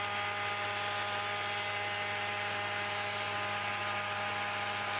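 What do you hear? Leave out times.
Felder Format 4 spindle moulder running at 6000 rpm with a 220 mm steel Profil 45 raised-panel cutterhead: a steady machine hum with several unchanging tones over a band of hiss.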